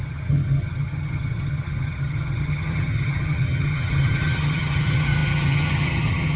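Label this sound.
rumble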